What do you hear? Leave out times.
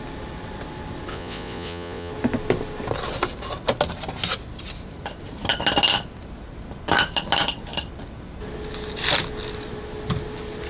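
Food prep at a table: dishes, glass and containers set down and handled with clinks and knocks.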